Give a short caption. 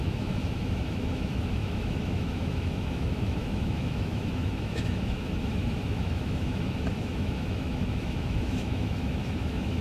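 Cabin noise inside an Airbus A380 taxiing: a steady low rumble from the engines at taxi power and the airframe rolling on the taxiway, with a few faint clicks.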